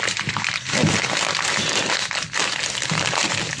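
Plastic package wrapping crinkling and crackling in irregular bursts as it is pulled and torn at by hand to get it open.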